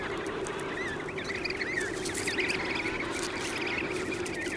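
Emperor penguin colony calling: a continuous chorus of many overlapping high, wavering chick whistles over the steady din of the colony.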